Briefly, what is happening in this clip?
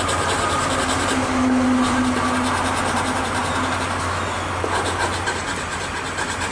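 Coloured pencil scratching on paper in short repeated strokes, faint, over a steady low hum.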